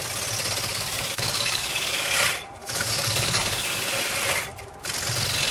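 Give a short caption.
Turning tool cutting into a spinning jackfruit wood blank on a lathe: a harsh scraping hiss in repeated passes, broken by many short breaks, over the low hum of the running lathe.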